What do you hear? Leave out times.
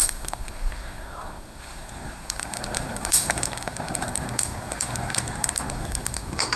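A dry-grass tinder bundle, handled and blown on, crackles and rustles as it goes from smouldering ember to open flame.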